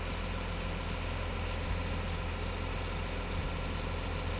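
Backhoe loader's diesel engine running steadily, with no change in speed.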